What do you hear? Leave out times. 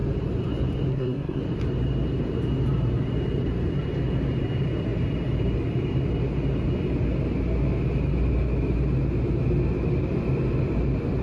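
Metro-North electric commuter train, M8 cars, standing at a platform: a steady low electrical and ventilation hum.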